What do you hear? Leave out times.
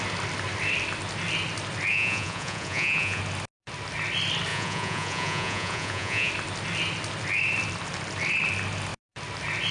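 Fish broth simmering in a wok.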